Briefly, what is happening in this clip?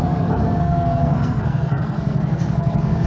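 Mercedes-Benz Citaro G articulated bus's OM457hLA turbocharged straight-six diesel running under way.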